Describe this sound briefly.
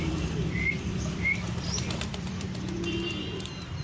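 Pigeons' wings flapping as they fly onto an outstretched hand to feed, over a steady low rumble. Small birds chirp through it.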